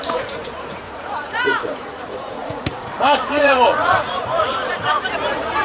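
Boys calling out to each other during a youth football match, short distant shouts, with a single sharp thud of a ball being struck about three seconds in.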